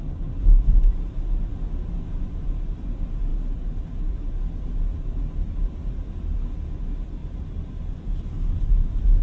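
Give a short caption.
Steady low road and tyre rumble while a BMW iX3 electric crossover drives along, with no engine note.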